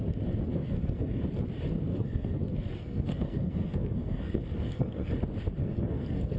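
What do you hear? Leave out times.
Steady rumble of wind on the microphone and mountain-bike tyres rolling over a dirt forest trail, with a few sharp rattles as the bike jolts over bumps.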